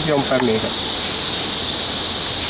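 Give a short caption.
Steady high-pitched chorus of insects with a constant thin tone.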